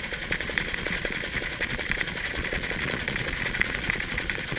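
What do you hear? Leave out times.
Helicopter in flight heard from aboard: steady, loud rotor and engine noise.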